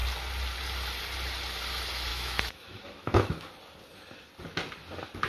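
Pork sausages frying in hot lard in a cauldron, a steady sizzle and bubble with a low hum beneath, cut off suddenly about two and a half seconds in. A few knocks follow in the quieter remainder.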